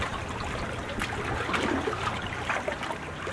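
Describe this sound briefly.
Steady rushing, water-like noise of the racecourse with scattered faint clicks and a low hum underneath.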